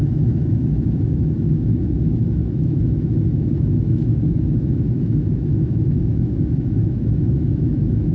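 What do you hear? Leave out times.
Steady low rumble of a Boeing airliner's jet engines and rushing airflow, heard inside the passenger cabin during the climb after takeoff.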